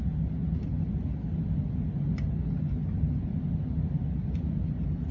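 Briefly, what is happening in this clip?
A steady low hum with a few faint small clicks scattered through it.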